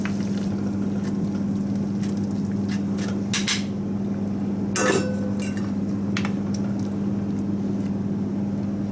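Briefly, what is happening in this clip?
Utensil clinking and tapping against a metal mesh strainer and an aluminum pot as white miso is pressed through into simmering broth.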